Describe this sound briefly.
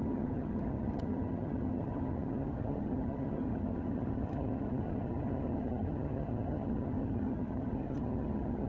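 Jet engine of an Airbus A320 heard inside the cabin next to the engine in flight: a steady loud rush with a steady low hum and a fainter, higher steady tone over it.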